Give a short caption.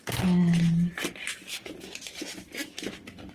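Paper and plastic rustling and light clicks as laminated cards and zip-pocket pages of a cash-stuffing ring binder are handled and turned.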